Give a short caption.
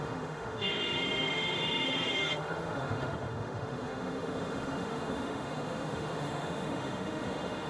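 Heavy diesel machinery, a backhoe loader and a truck, running steadily.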